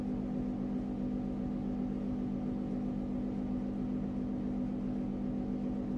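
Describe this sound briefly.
A steady hum with several even tones that does not change.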